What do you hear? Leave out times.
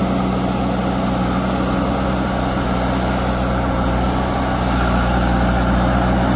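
Heavy diesel engine of a backhoe loader or tractor running steadily at an even speed.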